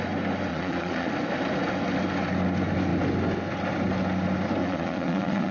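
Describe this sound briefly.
Kubota combine harvester running at work: its diesel engine and harvesting machinery make a loud, steady drone.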